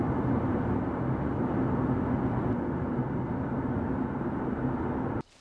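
Steady engine and road noise heard inside the cabin of a moving car, which cuts off suddenly near the end.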